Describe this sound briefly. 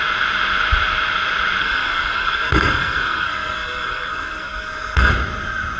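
Aerial fireworks shells bursting with a dozen or so sharp booms, irregularly spaced, some in quick pairs and runs, each with a short echoing tail.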